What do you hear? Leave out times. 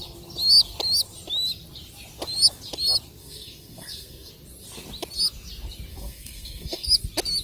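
Birds calling in a yard: many short, high chirps repeated throughout, with scattered sharp clicks and a low rumble underneath.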